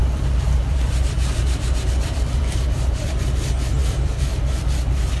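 Fine 2000-grit sandpaper rubbed by hand over a rusty metal boat fitting in repeated back-and-forth strokes, sanding off the rust. A steady low hum runs underneath.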